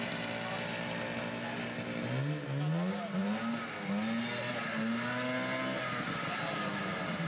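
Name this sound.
snowmobile engine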